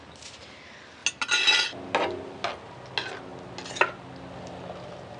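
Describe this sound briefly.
A metal spoon stirring broth in a clay pot, clinking and scraping against the pot's rim and sides. There are scattered taps.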